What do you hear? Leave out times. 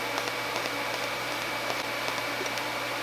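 TIG welding on a steel test piece.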